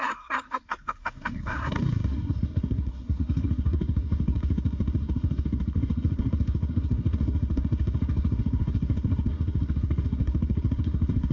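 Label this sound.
ATV engine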